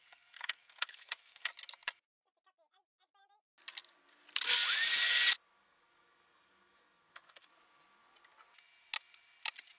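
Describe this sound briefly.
Woodshop power-tool sounds in quick succession.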